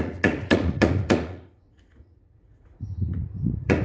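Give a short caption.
Hammer tapping to work a seized, broken pipe fitting loose on an air compressor: a quick run of about six taps, a brief pause.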